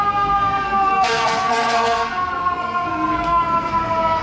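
Fire engine siren in a long wail whose pitch falls slowly. A horn sounds for about a second, a second into it.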